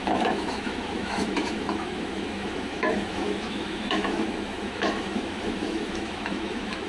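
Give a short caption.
Wooden spatula scraping and knocking against a steel kadai, with several sharp knocks.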